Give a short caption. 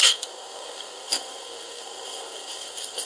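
Sharp light clicks and taps of watercolour painting tools being handled and put down.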